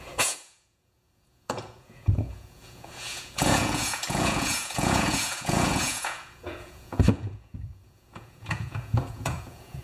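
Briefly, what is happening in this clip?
Hand-work noises at a workbench: scattered clicks, knocks and clatter of a tool and chainsaw parts being handled.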